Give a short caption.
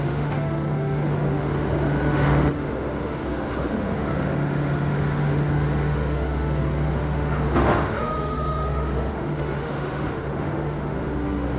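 Case SV340 skid steer's diesel engine running steadily under load as the grapple lifts and dumps bedding.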